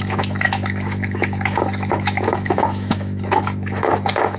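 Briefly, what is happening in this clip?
Dog eating canned dog food in gravy mixed with pasta from a bowl.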